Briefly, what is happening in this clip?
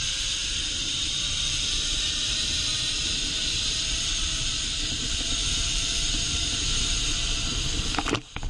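Zip-line trolley running down the steel cable: a steady whir and rush that grows slowly louder, with a faint whine rising in pitch as the ride picks up speed.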